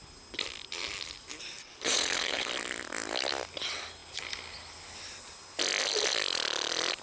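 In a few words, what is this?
fart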